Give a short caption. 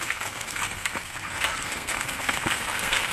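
A herd of black native pigs feeding on fresh banana leaves: irregular crackling and rustling of the leaves as they chew and trample them.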